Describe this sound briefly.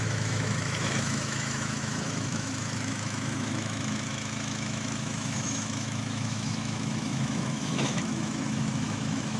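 Petrol engine of a remote-controlled tracked mower running steadily as the machine pushes snow with its front blade.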